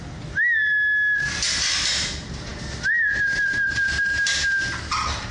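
A person whistling two steady high notes to call a cat: a short one, then a longer one about two and a half seconds later. Each note opens with a quick upward flick.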